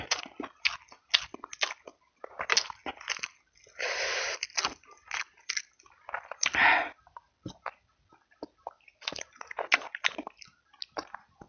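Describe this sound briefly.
Close-up chewing of fried chicken, rice and cassava leaves eaten by hand. Many short wet mouth clicks, with a few longer, louder stretches of chewing.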